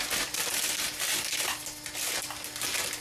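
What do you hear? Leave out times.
Plastic crinkling: a Butterfinger candy bar being put into a zip-top plastic bag, with irregular crackles and rustles throughout.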